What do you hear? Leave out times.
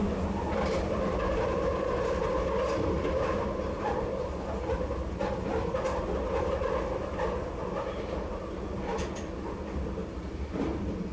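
Berlin U-Bahn F-type train running on the U8, heard from the driver's cab: a steady rumble of wheels on rails with scattered clacks over rail joints.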